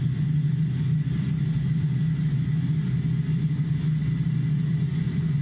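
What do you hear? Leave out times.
Electroacoustic drone from a live sound-art piece built from recordings of a morgue, a crematorium and a dissection: a loud, steady low rumble with a thin high tone held above it, unchanging throughout.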